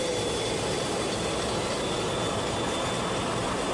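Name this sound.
ship engine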